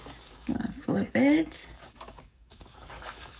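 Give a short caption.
Singer electric sewing machine stitching a zigzag seam through paper.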